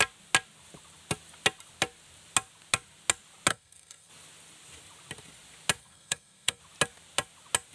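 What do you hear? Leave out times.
A large knife chopping into a fresh green bamboo pole.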